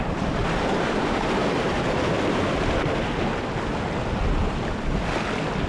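Sea surf washing and breaking against a rocky shore ledge: a steady rushing wash of water over the rocks.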